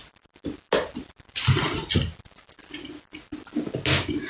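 K'nex plastic rods and connectors being handled and snapped together: a few sharp clicks, the loudest near the end, with a brief rustle of pieces being fiddled with in between.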